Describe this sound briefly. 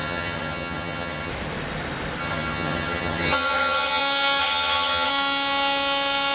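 An MLW diesel locomotive approaching with a freight train, its engine and wheel noise growing steadily louder.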